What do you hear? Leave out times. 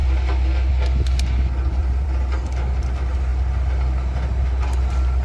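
Diesel engines of road-repair machinery running steadily, the single-drum road roller nearest, giving a loud, deep, even hum, with a few short faint clicks over it.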